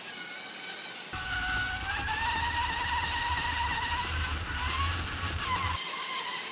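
A radio-controlled car's electric motor whining, its pitch rising and falling as the throttle changes. While the camera rides on the car, the rumble of its tyres on the hard floor runs under the whine.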